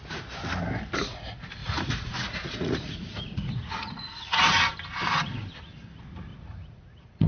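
Someone moving around inside a pickup truck's camper shell and handling a wooden board: shuffling and scattered light knocks and scrapes, a louder rustling scrape about halfway through, and a dull thump near the end.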